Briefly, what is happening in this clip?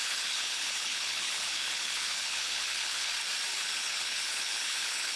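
Cordless drill driving a self-tapping set screw into the steel chain tensioner roller bracket. It gives two short blips.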